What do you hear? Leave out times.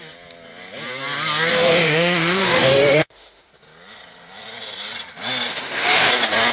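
Dirt bike engines at full throttle. First one bike accelerates.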